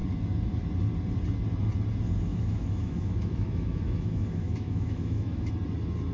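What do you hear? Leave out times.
Jet airliner on its takeoff roll, heard from inside the cabin: the engines at takeoff power and the wheels on the runway make a loud, steady low rumble.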